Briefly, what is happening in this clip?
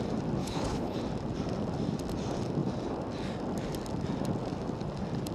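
Wind buffeting the microphone on a road bike riding at about 35 km/h: a loud, steady, low rush of air with a few faint ticks.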